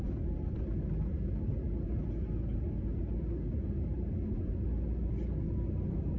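Airbus A320neo on its takeoff roll, heard from inside the cabin: the engines at takeoff thrust and the rumble of the runway make a loud, steady roar, heaviest in the low end.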